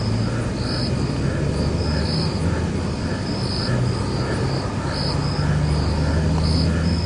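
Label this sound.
cricket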